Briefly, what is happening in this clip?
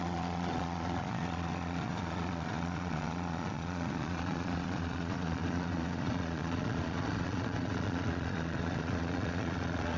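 All-terrain vehicle engine running steadily at low revs.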